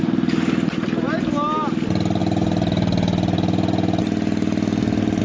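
Engine of a small fishing boat running steadily while the hydraulic net hauler is worked, its note shifting about one and a half seconds in and again midway.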